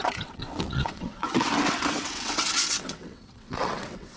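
Kunekune pigs, a boar and a gilt, grunting. The grunting is loudest through the first three seconds, eases off, then comes again in a burst near the end.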